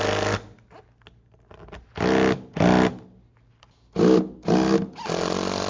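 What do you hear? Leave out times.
Makita cordless driver with a socket spinning nuts down onto the bolts of a bolt solid plate belt fastener, tightening them to compress the plates.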